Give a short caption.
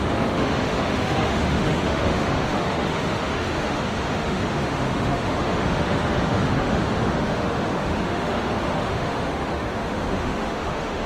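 Small waves breaking and washing up a sandy shore, a steady rush of surf with wind on the microphone.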